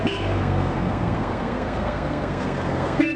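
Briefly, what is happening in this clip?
Street traffic.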